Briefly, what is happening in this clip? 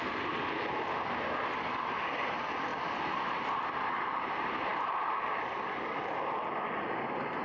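Panavia Tornado's twin RB199 afterburning turbofans at full reheat on take-off.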